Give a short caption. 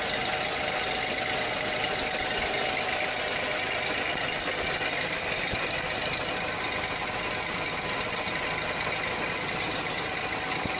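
Generator engine running steadily at constant speed, an even mechanical drone with a fast, regular chatter.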